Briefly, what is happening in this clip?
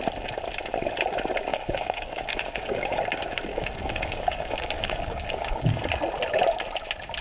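Water heard from below the surface.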